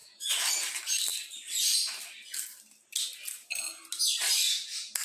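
Dry, brittle feijão-fava (lima bean) pods crackling and rustling as they are snapped open by hand, in several short bursts with brief pauses between them.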